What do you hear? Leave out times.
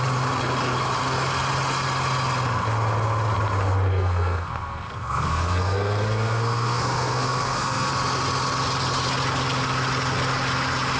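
MX2 aerobatic monoplane's piston engine and propeller running steadily, heard from inside the cockpit with rushing air.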